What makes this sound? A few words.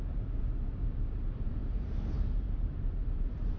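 car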